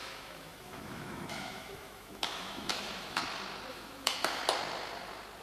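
Six sharp knocks on a hard surface, echoing in a large hall: three evenly spaced about half a second apart, then three more in quick succession about a second later.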